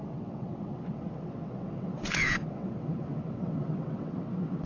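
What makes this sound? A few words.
camera shutter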